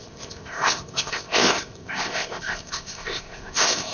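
Plastic protective packaging rustling and crinkling in several short bursts as it is cut open with scissors and pulled away from a circuit board. The loudest crackle comes about midway, with another cluster near the end.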